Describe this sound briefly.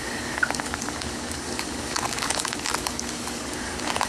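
A hamster nibbling and crunching a Cheez-It cracker.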